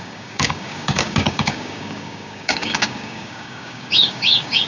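Slow, scattered keystrokes on a computer keyboard, about eight separate key clicks in the first three seconds as a word is typed out letter by letter. Three short, faint high chirps follow near the end.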